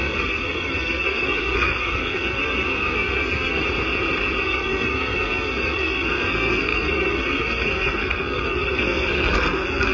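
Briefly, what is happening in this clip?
Wind rushing over the microphone and tyre noise on asphalt from a road bike riding at speed: a steady rush with a low rumble underneath.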